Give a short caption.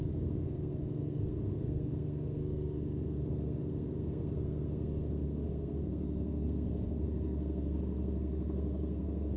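Diesel engine and road noise of a 2011 Peterbilt semi truck pulling a loaded grain trailer, heard inside the cab.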